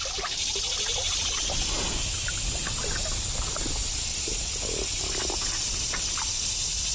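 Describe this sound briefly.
Steady high insect drone with light water trickling and a few small splashes and clicks scattered through it.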